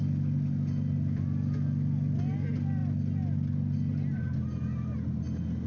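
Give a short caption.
Miniature park train running with a loud, steady low drone.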